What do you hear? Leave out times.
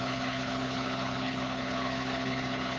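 Plasma cutter cutting into the inside edge of a lawnmower pulley.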